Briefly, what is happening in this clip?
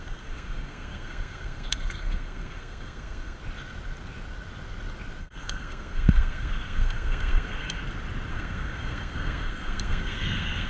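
Wind rushing over the microphone of a moving e-bike, with a steady high whine from a Bafang BBS02 750 W mid-drive motor running on pedal assist.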